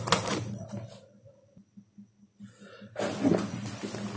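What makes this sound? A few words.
plastic wrap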